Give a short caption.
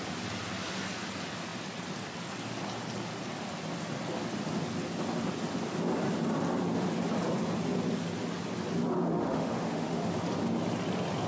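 Thunder rumbling over steady rain.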